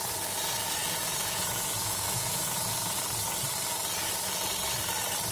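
Ferm belt sander running steadily, its motor humming under the loud hiss of a wooden block pressed against the moving sanding belt.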